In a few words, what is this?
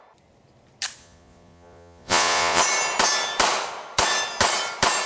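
steel target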